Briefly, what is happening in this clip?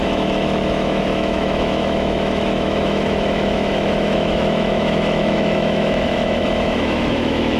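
Yamaha 450 motorcycle's single-cylinder engine running at a steady cruise.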